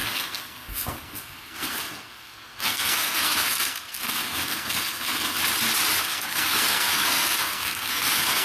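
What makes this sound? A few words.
packing paper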